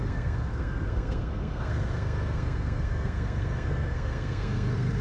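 Yamaha Virago V-twin motorcycle engine running steadily under way, heard from the rider's own bike, with rushing wind noise. The engine's note sags and then picks back up about one and a half seconds in.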